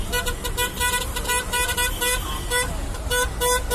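Car horn sounding in rapid short beeps of one fixed pitch, about five a second, pausing briefly midway, over the low rumble of idling traffic.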